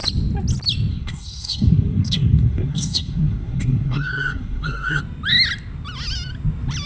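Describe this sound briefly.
Baby macaque screaming in many short, shrill cries, with a few rising-and-falling squealing calls in between.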